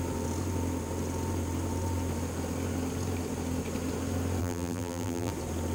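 Boat's outboard motor idling, a steady low hum.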